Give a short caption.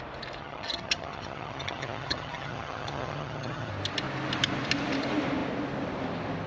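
Small irregular metal clicks and scrapes of a hand pick digging at a clogged screw head in a boat's dashboard, over a steady low engine hum.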